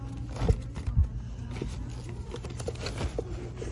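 Records in paper sleeves being flipped through in a plastic crate: a run of soft rustles and light taps, with two louder knocks about a second in.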